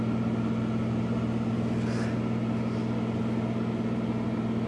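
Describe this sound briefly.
Microwave oven running with a steady electrical hum, broken by a few brief ticks.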